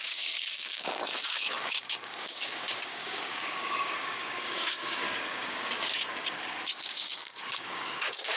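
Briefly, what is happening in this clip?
Crinkling and rustling of thin clear plastic film and its backing liner being handled, with small clicks and scrapes.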